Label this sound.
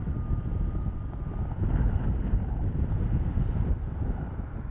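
wind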